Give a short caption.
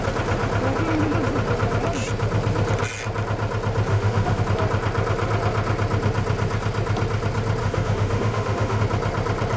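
Tour boat's engine running steadily at cruising speed, a constant low hum.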